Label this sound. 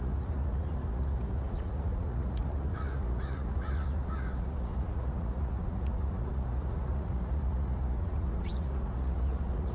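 crow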